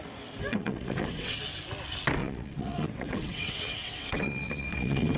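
BMX bike riding skatepark ramps: a steady rumble of tyres rolling, with several sharp knocks from the bike hitting and landing on the ramp. The loudest knock comes a little past three and a half seconds in and is followed by a brief thin ringing.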